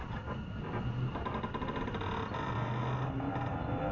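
Running sound inside a Tokyu 9020 series electric train: the Mitsubishi full-SiC MOSFET VVVF inverter and traction motors give steady tones over the rumble of wheels on rail.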